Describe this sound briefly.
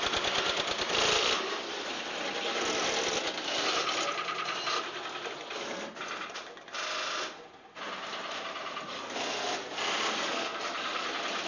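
Tesla P51 crossbar telephone exchange at work: a dense, continuous clatter of relays and crossbar switches clicking and chattering, with brief lulls now and then.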